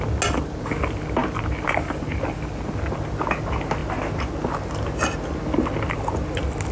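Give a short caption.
Close-up chewing and biting of a mouthful of rice and roasted fish.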